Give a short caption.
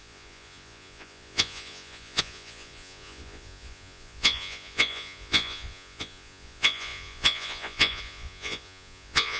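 A metal bar chopping at frozen lake ice to open a hole for drawing water: repeated sharp strikes, each with a brief clinking ring.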